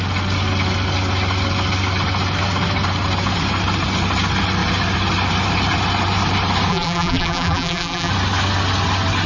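Kubota DC-70 rice combine harvester running steadily while cutting and threshing rice: its diesel engine gives a steady low hum under an even mechanical noise from the header and threshing works.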